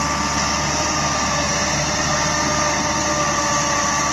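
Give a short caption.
Massey Ferguson 385 tractor's four-cylinder Perkins diesel engine running steadily under load, driving a 54-blade rotavator through the soil, with a steady whine over the engine note.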